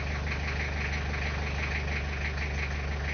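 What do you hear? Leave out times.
Toyota 2L 2.4-litre four-cylinder diesel idling steadily just after a cold start, with a fast, even knock running through it. One of its original glow plugs is thought by the owner not to be working.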